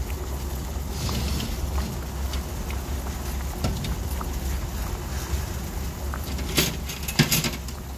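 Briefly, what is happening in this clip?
Stock pot of bone broth at a rolling boil, bubbling steadily, with a low steady hum underneath.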